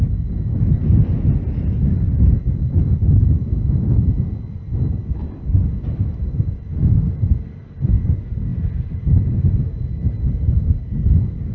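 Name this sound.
ambient rumble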